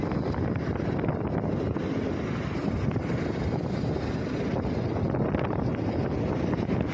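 Wind buffeting the microphone of a phone riding in a moving vehicle: a steady rushing noise with the vehicle's road noise underneath.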